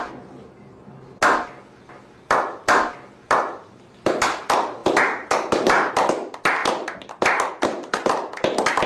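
Slow clap: single hand claps about a second apart at first, quickening and joined by more hands until a small group is applauding.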